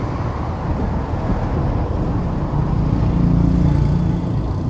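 Steady low rumble of street traffic, with one vehicle's engine hum growing louder about two and a half seconds in and fading a little over a second later.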